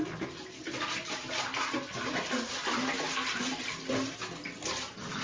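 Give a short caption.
Kitchen tap running while aluminium pots are rinsed under it in the sink, water splashing into and off the metal.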